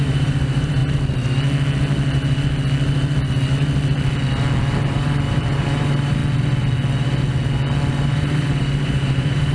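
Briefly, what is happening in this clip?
Drone motors and propellers heard through the drone's own onboard camera.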